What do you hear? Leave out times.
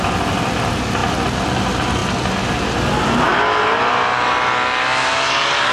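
Drag radial race car engines running at the drag strip's starting line with a low, rough rumble.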